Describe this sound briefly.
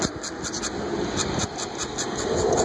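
Steady outdoor rumble like distant traffic.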